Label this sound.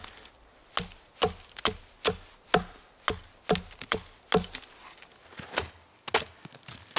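hatchet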